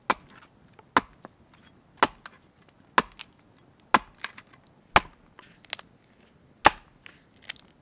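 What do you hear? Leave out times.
Hand axe striking a short log held upright, splitting it.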